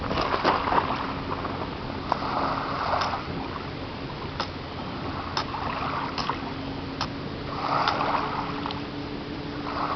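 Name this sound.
footsteps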